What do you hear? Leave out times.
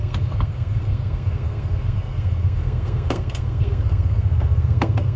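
A few sharp clicks and taps of plastic and metal as parts of a laptop's opened case are handled, over a steady low hum.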